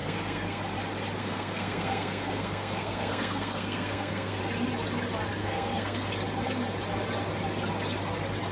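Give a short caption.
Water bubbling and trickling in a garra rufa fish spa tank, with a steady low hum underneath, the sound of the tank's aeration and circulation running.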